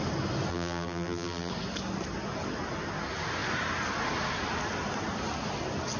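Steady background rumble and hiss, with a single faint click about one and a half seconds in.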